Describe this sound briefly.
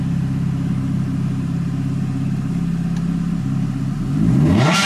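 Ferrari F430's 4.3-litre V8 idling steadily, heard from inside the cabin, with its exhaust valves wired open.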